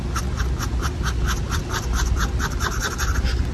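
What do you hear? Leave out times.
Pen nib scratching across drawing paper in quick, irregular inking strokes, faint. The pen is an old Fountain Pentel.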